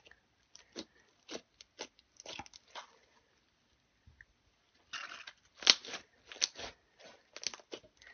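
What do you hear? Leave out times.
Slime being squeezed and stretched by hand in a plastic tub, making many short clicks and pops that come in bursts with quiet pauses between.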